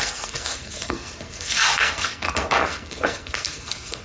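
Handling noise from a hardcover picture book being lifted, turned and its page flipped: paper rustling and light knocks, with a louder rustle about two seconds in.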